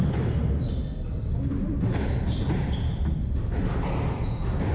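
Squash ball struck by racquets and smacking off the walls and floor in an irregular run of sharp hits, with short high squeaks of sneakers on the hardwood court floor. The hits echo in the enclosed court.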